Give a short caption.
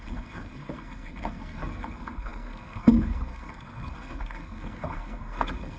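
Water splashing and sloshing along the hull of a six-person outrigger canoe (OC6) as the crew paddles, over a low rumble. Irregular knocks and thumps come through.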